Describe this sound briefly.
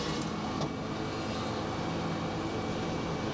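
Circular sawmill running.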